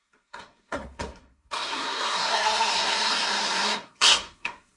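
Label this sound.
power tools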